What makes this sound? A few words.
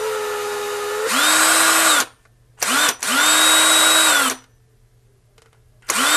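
cordless drill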